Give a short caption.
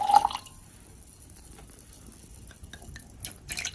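Red wine poured from a bottle into a stemmed wine glass: splashing and glugging.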